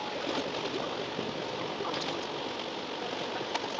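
Cabin noise of a moving Alexander Dennis Enviro400 double-decker bus, heard from the upper deck and sped up fourfold, so the engine and road noise blur into a steady rushing hiss. A few sharp clicks stand out, the loudest near the end.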